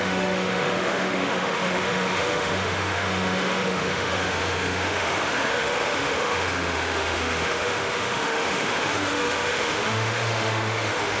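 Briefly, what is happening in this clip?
Oliver farm tractor's engine running hard under a steady heavy load as it pulls a weight-transfer sled, one constant engine note over a broad roar.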